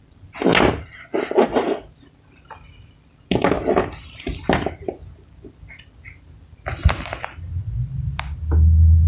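Knocks and clicks from a small plastic toy being handled and set down on a desk ledge. The loudest is a sharp knock about half a second in, and a low rumble comes in near the end.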